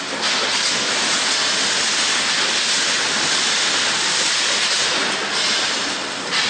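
A 10-head multihead weigher and vertical form-fill-seal bagger packing almonds: a steady hiss and rattle of nuts running through the weigh hoppers and chutes, with a louder rushing surge about every two seconds.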